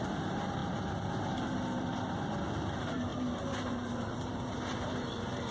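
Volvo B7RLE bus's six-cylinder diesel engine running, heard from inside the passenger saloon as a steady low rumble with a faint whine that shifts slightly in pitch.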